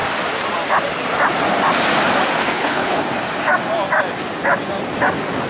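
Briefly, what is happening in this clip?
Ocean surf breaking and washing up the beach, with a golden retriever barking in short, sharp barks.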